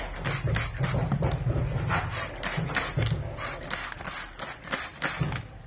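Trigger spray bottle pumped in quick repeated squirts onto a fabric headrest, about three sprays a second, with a low rumble underneath in the first half.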